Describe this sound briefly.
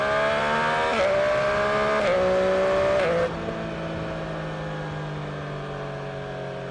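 Yamaha Tracer 900's inline-three engine through a Scorpion aftermarket exhaust, riding under load.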